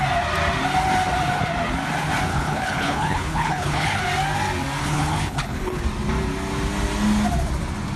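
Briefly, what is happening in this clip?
Turbocharged BMW E36 with an M50B20 straight-six driven hard on a drift track, the engine at high revs with pitch rising and falling, along with tyre squeal. It is heard first from inside the car.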